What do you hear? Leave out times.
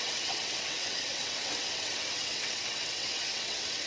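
Hand-cranked duct lift winding up a galvanised sheet-metal duct section: a steady mechanical rattle, with a few sharp metal clanks.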